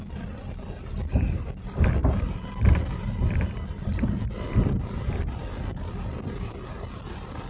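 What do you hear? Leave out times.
Car cabin noise while driving: a steady low engine and road rumble.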